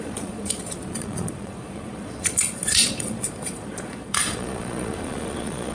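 A few sharp, small metallic clicks and snaps, the loudest about three seconds in, from fingers working at the ring-pull of an aluminium soda can, which breaks off instead of opening the can.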